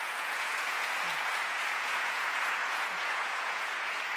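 A large audience applauding, a dense, steady clapping that holds at an even level throughout.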